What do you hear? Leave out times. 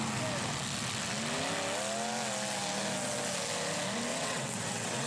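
Several 1980s demolition-derby cars' engines revving up and down over and over as they drive and ram on a dirt arena, loud and continuous.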